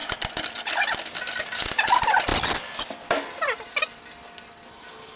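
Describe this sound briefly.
Stainless steel frames and clamp rings of a rotary vibrating sieve being handled and lifted apart.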